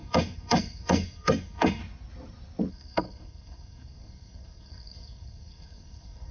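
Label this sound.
tool strikes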